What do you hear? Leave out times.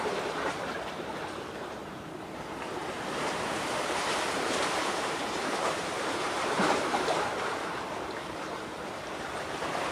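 Sea waves washing on the shore.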